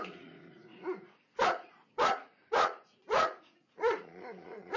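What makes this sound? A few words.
dog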